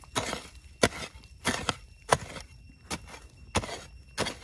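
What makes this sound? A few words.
digging tool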